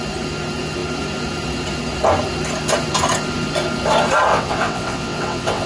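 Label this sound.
metal clamps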